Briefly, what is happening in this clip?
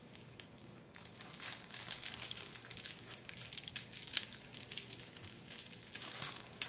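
Crinkly material handled by hand: irregular rustling and crinkling.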